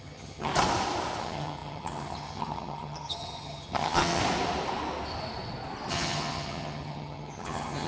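A racquetball rally: the ball smacked by racquets and slamming off the court walls, sharp cracks every second or two that echo in the enclosed court, with short high sneaker squeaks on the hardwood floor between the shots.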